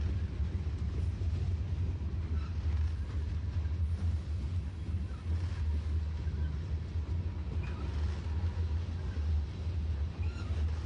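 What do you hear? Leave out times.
Freight train of covered hopper cars rolling past close by: a steady low rumble of wheels on rail, with scattered clicks.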